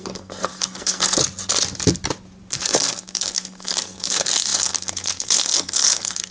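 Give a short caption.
A Topps Tier One baseball card box being handled and its foil pack torn open and crinkled by hand.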